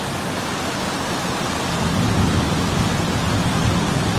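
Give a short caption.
Heavy tropical downpour: a dense, steady hiss of rain.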